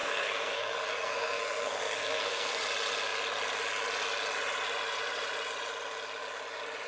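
International 1566 tractor's turbocharged six-cylinder diesel running steadily under load as it pulls a moldboard plow through the soil, growing slightly quieter near the end.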